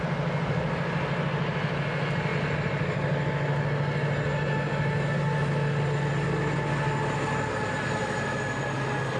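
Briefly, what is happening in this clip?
Colas Rail Class 70 diesel locomotive with its GE PowerHaul V16 engine, running with a steady low throb as it hauls a train of loaded box wagons past.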